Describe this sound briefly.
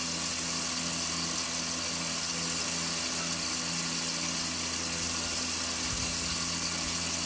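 A motor-driven machine running steadily: a constant low hum with an even hiss above it.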